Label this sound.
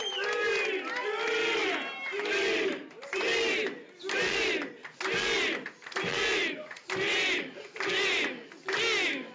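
crowd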